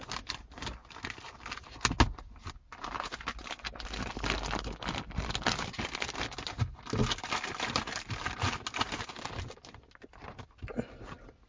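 Clear plastic retail packaging bag crinkling and rustling as it is pulled open by hand, with irregular sharp crackles, dying down about nine and a half seconds in.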